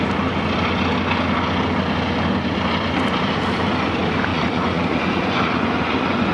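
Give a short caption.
Steady low drone of ship engines and machinery from a large car ferry and its escorting tugboats passing close by: an even hum under a wash of engine and water noise.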